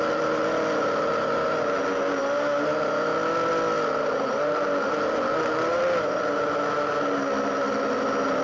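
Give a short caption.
A drone's electric motors and propellers running steadily and loudly, heard close up from the aircraft itself.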